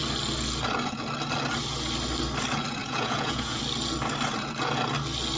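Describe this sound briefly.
Drill press running with a 5/8-inch Forstner bit boring a hole into a wooden block. Under a steady motor hum.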